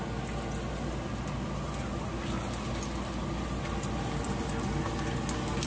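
Kimchi pancake batter sizzling steadily in hot oil in a frying pan, with a few faint clicks.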